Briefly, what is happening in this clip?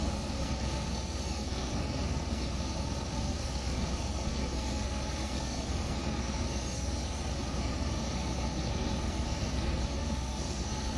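A heavy pump engine drones steadily, with a constant tone, under the hiss of high-pressure water jets blasting into wet sand to loosen it for pumping.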